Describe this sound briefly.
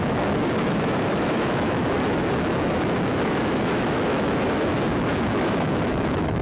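Steady, loud rush of freefall wind buffeting the camera microphone during a tandem skydive.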